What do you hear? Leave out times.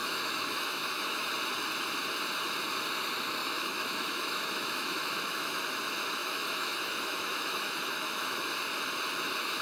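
MSR Pocket Rocket gas canister stove burning steadily under a titanium pot: an even, unbroken hiss, with the valve not turned up to full flame.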